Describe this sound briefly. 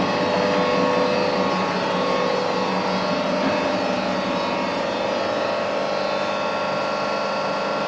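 Ernst Julius double decoiler running under power.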